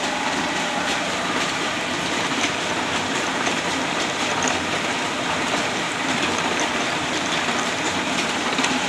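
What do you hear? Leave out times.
Mustard oil expeller mill running: the 24-bar screw expeller and its flat-belt drive give a steady, dense mechanical clatter with frequent light ticks.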